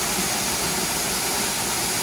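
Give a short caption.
Waterfall pouring onto rock, a steady, even rush of water.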